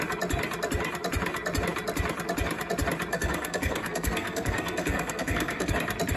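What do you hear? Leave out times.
Single-cylinder, twin-flywheel Lister-clone diesel engine running steadily at low speed, rated 8 hp at 850 RPM. Its exhaust beats are slow and even.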